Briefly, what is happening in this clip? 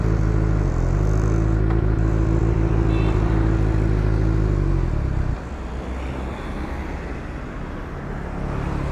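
Benelli 600GT's inline-four engine running steadily as the motorcycle rides along.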